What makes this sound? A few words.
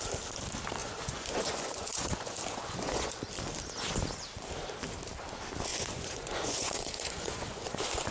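footsteps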